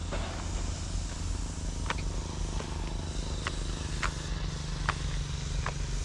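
Footsteps on the gravel ballast of a railway track, about one step a second, over a steady low rumble.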